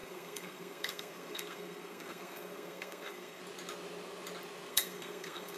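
Egg frying in hot oil in a saucepan, crackling with scattered small pops and ticks as a metal spoon bastes oil over it, with one louder click about four and a half seconds in. A steady low hum runs underneath.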